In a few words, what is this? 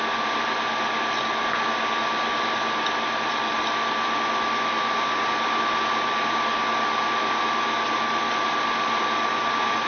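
room tone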